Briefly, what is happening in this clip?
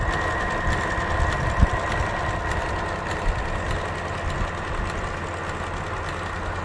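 Juki HZL-7800 computerised sewing machine running at a steady speed, sewing an overlock stitch, its motor giving a steady whine.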